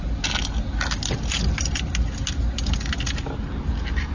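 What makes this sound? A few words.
keys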